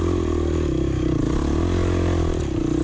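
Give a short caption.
Off-road trail motorcycle engine running and revving up and down as it is ridden over hard terrain.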